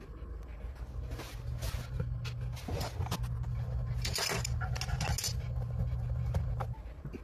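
Brass plumbing fittings under a sink being handled by hand: a few sharp metallic clicks and scrapes, loudest about halfway through, over a steady low hum that stops shortly before the end.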